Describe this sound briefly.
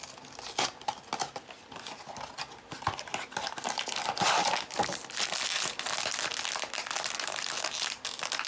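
Foil blind-box bag crinkling and crackling as hands squeeze and work it open, in long continuous stretches with louder bursts.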